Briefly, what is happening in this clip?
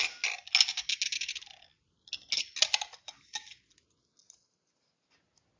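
Small metal pieces clinking and rattling as a silver charm is threaded onto wire against a thin scalloped metal disc.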